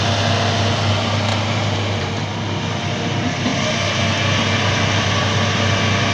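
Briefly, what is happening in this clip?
Hitachi EX200 hydraulic excavator's diesel engine running steadily under load while it digs rocky soil.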